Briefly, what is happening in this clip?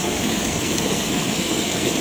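Steady, even water noise with no breaks or changes.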